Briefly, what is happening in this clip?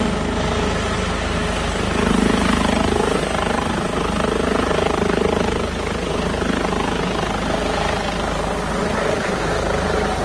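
A helicopter lifting off and departing.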